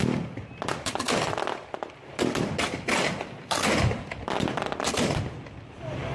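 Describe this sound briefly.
Fireworks going off at close range: a rapid, irregular series of sharp bangs from shells launching and bursting, coming in clusters with short gaps between them.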